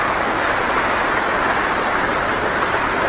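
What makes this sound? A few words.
applause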